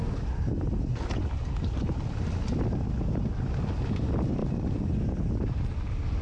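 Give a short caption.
Wind buffeting the microphone of a camera riding on a mountain bike descending a dirt downhill trail, over the rumble of the tyres and the rattle of the bike, with a few sharp clacks as it hits bumps.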